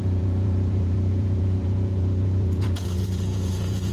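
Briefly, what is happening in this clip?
A diesel engine welder runs with a steady low hum.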